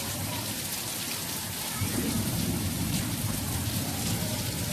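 Heavy rain falling in a steady, dense hiss; a low rumble comes up about one and a half seconds in and carries on underneath.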